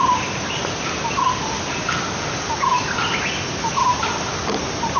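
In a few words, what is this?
bird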